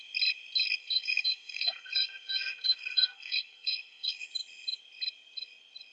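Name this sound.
insect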